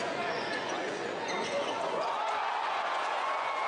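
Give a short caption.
Live basketball game sound in school gyms: the ball bouncing on the hardwood court over voices and crowd noise.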